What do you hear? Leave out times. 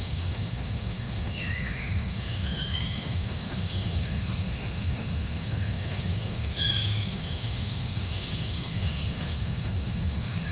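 Steady, high-pitched drone of insects in the trees, with scattered short bird chirps over it and a faint low rumble underneath.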